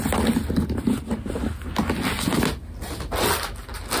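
Wrapping around a bag's shoulder strap rustling and crinkling as it is handled, in short irregular scrapes and faint clicks.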